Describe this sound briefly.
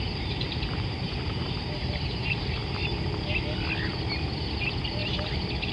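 Several birds calling together, with many short chirping and twittering notes and a few slurred whistles, over a steady high-pitched insect drone.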